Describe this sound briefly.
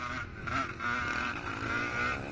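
Yamaha YZ85 two-stroke motocross engine revving hard, the pitch climbing through each gear and dropping sharply when the throttle is chopped, over and over, with a few sharp knocks from the bike over the track.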